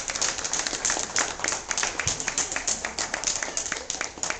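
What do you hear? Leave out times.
A small audience applauding, many hands clapping.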